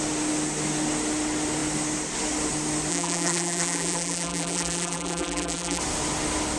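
Kobe Municipal Subway 5000-series train standing at an underground platform, its onboard equipment running with a steady whirring hum and a low, even tone.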